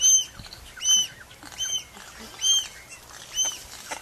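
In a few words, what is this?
gull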